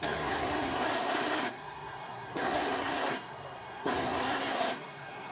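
An eight-wheeled trial truck's engine revs hard three times, each burst lasting about a second, and drops back to a lower run between them as the truck works its way through a steep mud section.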